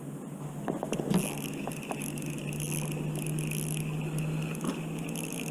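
A few sharp clicks and knocks about a second in, then the steady whir of a spinning reel being cranked as a crappie is reeled in.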